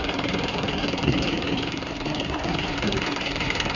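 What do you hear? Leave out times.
Mahindra Bolero Pickup's engine running steadily with its hydraulic tipping body raised.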